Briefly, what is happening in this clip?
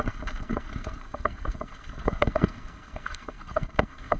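Mountain bike rolling down a rough dirt forest trail: tyre noise with the bike rattling and knocking over bumps, and wind on the microphone.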